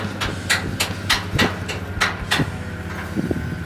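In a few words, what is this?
knocking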